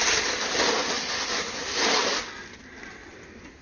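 Clear plastic bag crinkling and rustling as it is pulled off a new air rifle, stopping about two and a half seconds in.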